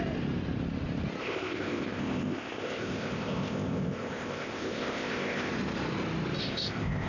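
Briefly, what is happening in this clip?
Boeing 747-400's four jet engines at taxi power, a steady engine noise with a faint high whine, as the jumbo jet rolls along the taxiway.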